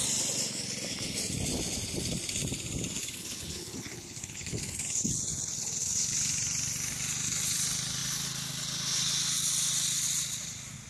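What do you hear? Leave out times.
Homemade go-kart's Honda 160 cc single-cylinder four-stroke engine running steadily as the kart drives across grass.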